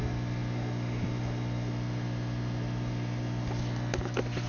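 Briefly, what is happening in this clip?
Steady low electrical hum with a few small clicks.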